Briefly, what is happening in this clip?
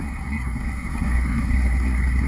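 Remote-control truck's motor and drivetrain running, heard from on board.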